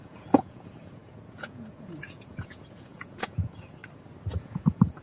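Husked bamboo shoots being picked up from a pile and dropped into a woven basket: scattered light knocks and rustles, a few of them sharper, over a steady high insect drone.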